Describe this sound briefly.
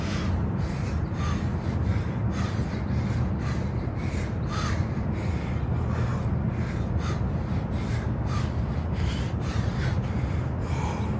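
A man breathing hard through a set of bodyweight squats.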